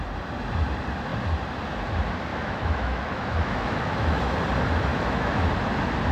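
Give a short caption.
Wind gusting on a phone microphone over a steady rush of distant surf and highway traffic.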